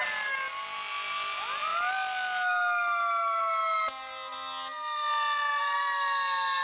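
Emergency vehicle sirens from a passing fire-rescue ambulance and fire engines: a siren winds up about two seconds in, then holds a long wail that slowly falls. A short horn blast sounds about four seconds in.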